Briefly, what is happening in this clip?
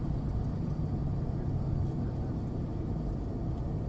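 Dash 8 Q400 turboprop's landing rollout heard from the cockpit: a low rumble of engines, propellers and wheels on the runway with a steady low hum.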